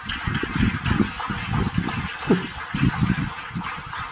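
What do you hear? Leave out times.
Audience applauding, a dense unbroken clatter.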